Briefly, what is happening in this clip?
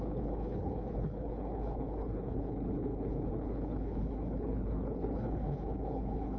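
A small engine on a bowfishing boat running steadily at constant speed, giving a loud, even hum.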